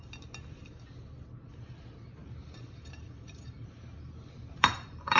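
A china plate clinking twice, about half a second apart near the end, as it knocks against a ceramic dish. Before that come a few faint soft ticks of sliced jalapeños being dropped onto the salad.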